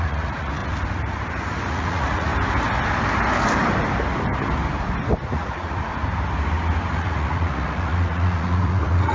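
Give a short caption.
Steady street traffic noise with a low rumble.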